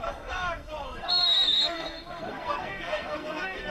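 Referee's whistle: one short, shrill blast of about half a second, about one and a half seconds in, signalling the free kick to be taken. Voices of players and spectators go on around it.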